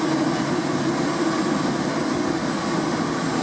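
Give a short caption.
Porto Metro light-rail tram running through a tunnel: a loud, steady rumble of wheels on rail and running gear, heard from inside the car.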